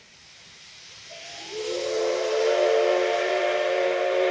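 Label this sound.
steam whistle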